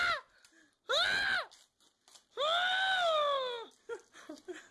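A man screaming in pain as tape is pulled off his skin: three loud, high cries that rise and fall in pitch, the last the longest.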